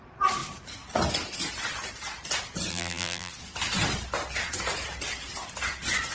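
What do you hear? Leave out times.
Claws and paws clicking and skittering on a hard, polished stone floor in quick, irregular taps as a puppy and a cat scuffle.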